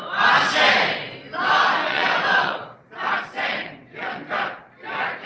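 A large crowd shouting a cry together in unison, in a string of short bursts. The first few bursts last about a second each; later ones are shorter and come more quickly.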